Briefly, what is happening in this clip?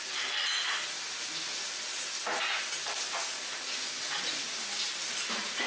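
A fish fillet sizzling steadily on a hot teppanyaki steel griddle, with many short scrapes and taps of a metal spatula against the steel plate.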